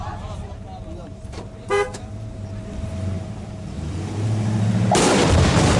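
Ambulance engine running and pulling away, with one short horn toot about two seconds in. Near the end a sudden loud burst of noise, the loudest sound here.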